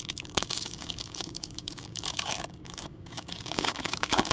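Topps Chrome Update trading-card pack wrapper being torn open and crinkled by hand: a dense run of crackles and rustles, with a short lull partway through.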